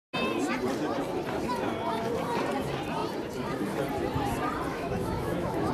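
Chatter of several people talking at once, with no single clear voice. The sound cuts in a moment after the start, following a brief silence.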